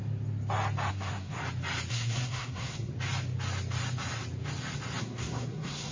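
Compressed-air blow gun blasting brake dust off a minibus's exposed brake shoes and hub in a quick series of short blasts, starting about half a second in, about two or three a second.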